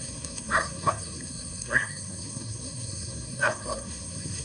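A dog barking: about five short barks, some in quick pairs, spread irregularly a second or so apart.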